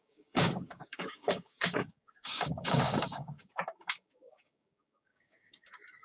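A run of irregular clicks and knocks, a few heavier thuds among them, and a quick cluster of light clicks about five and a half seconds in.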